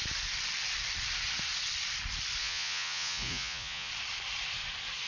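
Bacon-wrapped grouse frying in a cast iron skillet over a campfire: a steady, loud sizzle of spitting fat, with a few light knocks of tongs against the pan and a low wind rumble on the microphone.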